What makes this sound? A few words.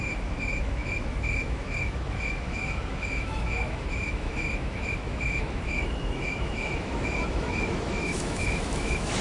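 cricket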